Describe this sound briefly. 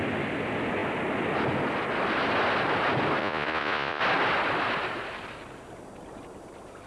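Southern right whales breaching: heavy splashing and rushing spray as they crash back into the sea. It comes in about four long surges, some starting abruptly, over wind and choppy water.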